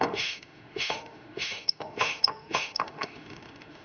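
Vacuum brake bleeder on the rear bleeder valve of an Austin-Healey Sprite, worked in a quick series of short hisses, about two a second, as it sucks air and brake fluid through the brake line. The hisses thin out toward the end.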